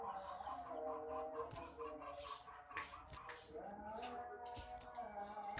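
Baby otter giving four sharp, high-pitched chirps, each falling in pitch, spaced about a second or so apart.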